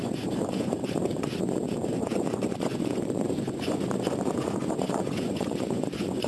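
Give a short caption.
Hand pruning saw cutting through pollard willow branches, its strokes a quick irregular rasp over a steady low rumble.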